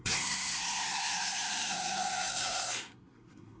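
Power file (narrow belt sander) grinding the rough cast surface of a motorcycle engine casing. It starts a moment in, runs for a little under three seconds with a whine that falls steadily in pitch, then cuts off.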